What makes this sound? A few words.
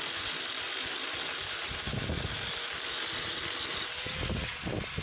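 angle grinder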